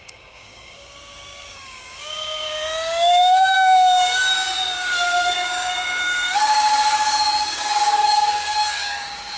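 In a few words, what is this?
ducted fan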